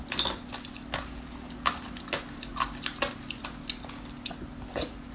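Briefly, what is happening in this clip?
Close-miked eating: irregular sharp wet mouth clicks of chewing and slurping spoonfuls of a soupy fruit dough-drop dish, with a spoon against a glass bowl, over a steady low hum.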